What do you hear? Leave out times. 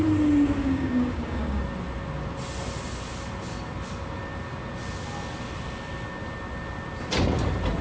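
Hankyu 3300-series resistor-control train braking.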